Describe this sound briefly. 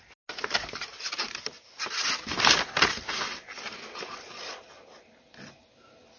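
Handmade paper squishy being squeezed and handled, its paper crinkling and crackling in many short snaps.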